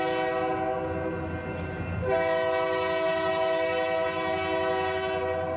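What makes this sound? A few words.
train horn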